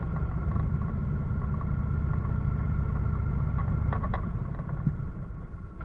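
1983 Harley-Davidson FLH Shovelhead's air-cooled V-twin, fitted with a Screamin' Eagle butterfly carburetor with a Thunderjet, running under way as a low, steady rumble. The sound gets quieter over the last couple of seconds.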